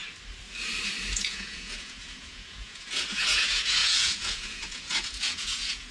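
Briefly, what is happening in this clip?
Hot glue being laid along the foam fuselage of a home-built RC plane.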